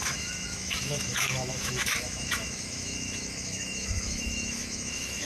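Crickets chirping steadily in a high, rapidly pulsing trill, with a few sharp clicks between about a half and two seconds in.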